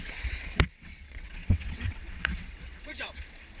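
Water moving around kayaks with a steady low rumble of wind on a helmet-mounted camera. Several sharp knocks come about a second apart.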